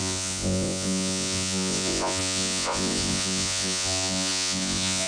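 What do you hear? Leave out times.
Sliced onions frying and sizzling in butter in a stainless steel pot, stirred with a wooden spatula that clicks and scrapes against the pot.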